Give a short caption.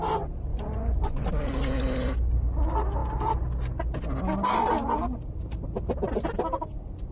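A flock of chickens clucking and calling.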